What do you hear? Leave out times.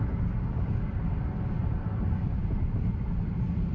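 Steady rumble of a moving car heard from inside its cabin.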